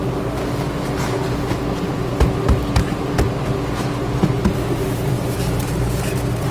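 A steady machine hum, with a handful of sharp knocks and taps on a plastic cutting board from about two and a half to five seconds in, as gloved hands handle the seafood and wipe the board.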